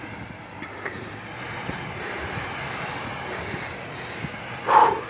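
Mitsubishi L200 pickup's engine running steadily as it pulls away through deep snow, heard from some distance behind. A brief louder noise stands out about four and a half seconds in.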